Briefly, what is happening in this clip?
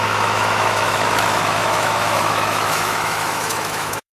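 Fendt 303 tractor's diesel engine running steadily as it pulls a Claas Liner 2700 rotary rake through cut grass.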